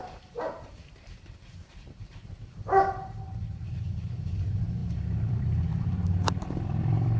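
Short pitched animal calls, two close together near the start and a louder one about two and a half seconds in, over a low steady rumble that builds up and holds through the second half, with one sharp click near the end.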